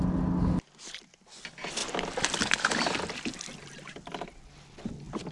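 A steady low hum that cuts off abruptly about half a second in, then water splashing and lapping at a fishing kayak, with scattered small clicks and knocks of rod and reel handling.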